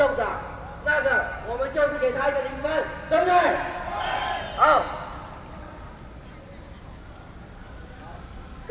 Gongyuan Rd., Zhongzheng Dist., Taipei City - Labor protest